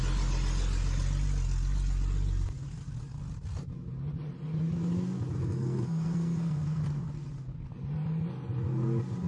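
Vehicle engine heard from inside the cab. It runs with a heavy steady rumble that eases about two and a half seconds in, then rises in pitch several times as the vehicle pulls away and accelerates.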